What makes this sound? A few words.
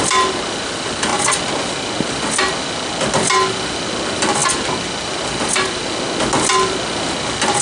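box fan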